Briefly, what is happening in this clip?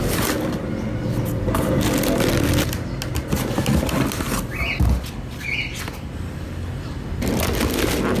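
A cardboard box being opened and a plastic-wrapped sandwich maker unpacked: cardboard rustling and plastic wrap crinkling.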